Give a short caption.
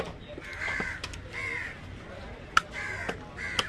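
Crows cawing again and again, mixed with about six sharp knocks of a large knife striking a wooden chopping block as fish is cut.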